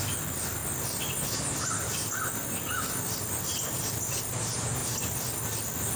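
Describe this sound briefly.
Outdoor chorus of singing insects: a steady, high-pitched pulsing trill throughout.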